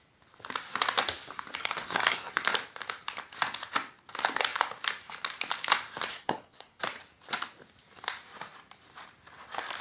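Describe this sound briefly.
Paper padded envelope crinkling and rustling as it is handled, folded and pressed flat, in several bouts with short pauses between them.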